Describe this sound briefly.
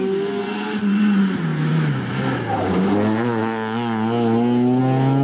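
Opel Astra rally car's engine at full throttle, rising in revs.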